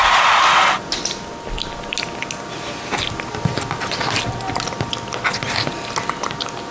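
Micro pig biting and chewing watermelon: many short, irregular wet clicks. A louder steady noise cuts off abruptly about a second in.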